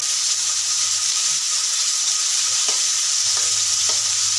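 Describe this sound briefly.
Chopped onions, green chillies and curry leaves sizzling as they sauté in hot oil in a metal kadai, a metal spatula scraping and stirring them.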